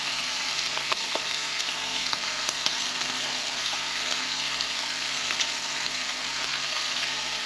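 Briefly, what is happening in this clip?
Bacon sizzling and crackling in a grill pan on a portable gas stove, a steady frying hiss full of small pops.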